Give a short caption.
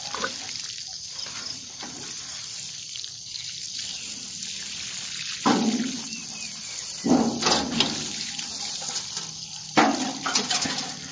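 Water sprinkling from the rose of a metal watering can onto soil, a steady hiss and patter.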